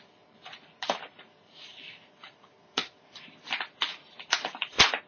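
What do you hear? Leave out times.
Crinkly plastic packaging of a magazine's free slime pack being handled and opened.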